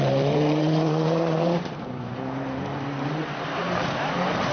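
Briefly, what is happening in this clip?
Race car engines revving hard on an ice track, their pitch climbing and dipping with throttle and gear changes, with one stretch held at steady high revs.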